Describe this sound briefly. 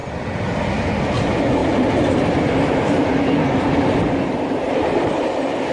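A freight train of cement hopper wagons behind a Newag Dragon 2 electric locomotive runs through the station.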